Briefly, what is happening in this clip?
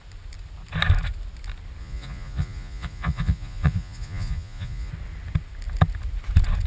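Skis running through deep powder snow, heard through a pole-mounted action camera: a steady low rushing noise with scattered clicks and knocks from the camera pole.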